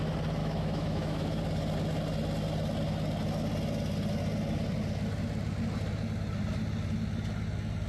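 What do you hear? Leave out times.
Tractor engine running steadily while it pulls a ridge-forming, plastic-mulch-laying implement, a constant low engine note with a noisy rumble over it.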